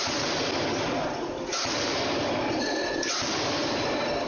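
HUTA closed die forging hammer, converted to full hydraulic drive, striking the die three times about a second and a half apart, each heavy blow followed by a metallic ring, over a steady rushing noise.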